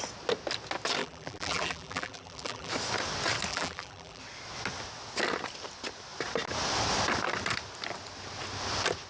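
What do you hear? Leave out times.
Skateboard on asphalt: a run of sharp, irregular clacks and knocks as the board's tail pops and its deck slaps down.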